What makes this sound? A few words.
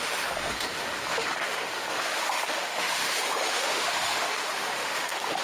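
kayak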